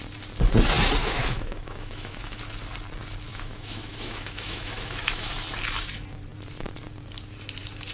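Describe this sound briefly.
Hands crushing and squeezing crumbled gym chalk: a dry crunching and crumbling.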